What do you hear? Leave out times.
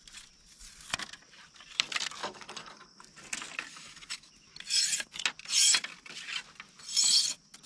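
A machete blade scraping and splitting a thin strip of bamboo: a run of small clicks and scratches.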